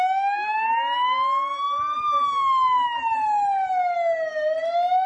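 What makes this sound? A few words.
police siren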